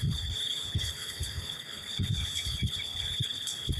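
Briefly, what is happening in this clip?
Steady high-pitched insect chirring from the waterside greenery.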